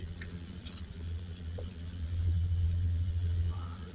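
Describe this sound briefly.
Crickets chirring steadily in night grassland.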